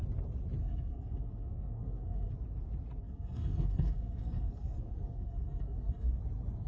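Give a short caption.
Low, steady rumble of a car driving over a rough unpaved road, heard from inside the cabin, with a few light knocks.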